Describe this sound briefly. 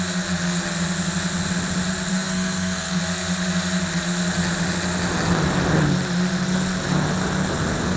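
LaTrax Alias quadcopter's motors and propellers buzzing steadily, heard from a camera strapped to the airframe.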